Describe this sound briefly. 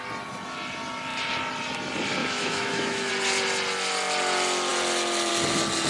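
The 250cc Moki five-cylinder radial engine of a large-scale RC P-47 Razorback, turning a four-bladed propeller, running in flight.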